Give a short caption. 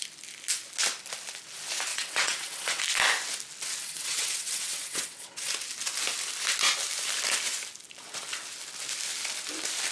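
Bubble wrap and gift-wrap paper crinkling and crackling in the hands as a wrapped parcel is opened, in irregular handling bursts with a few sharper crunches.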